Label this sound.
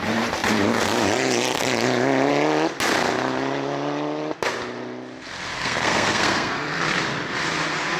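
rally car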